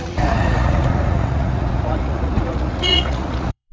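A road vehicle's engine running close by, with a short horn toot about three seconds in; the sound cuts off suddenly just before the end.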